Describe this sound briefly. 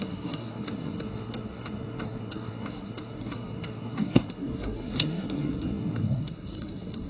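Car engine and road noise heard from inside the cabin.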